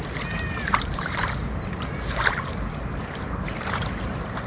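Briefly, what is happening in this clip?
Small wavelets of a calm sea lapping and splashing on a sandy shore, in irregular little splashes over a steady low rumble.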